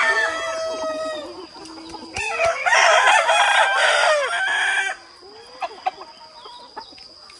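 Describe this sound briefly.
Roosters crowing repeatedly, about five long crows spaced through the stretch, with hens clucking between them.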